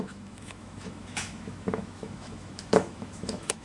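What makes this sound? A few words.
budgerigar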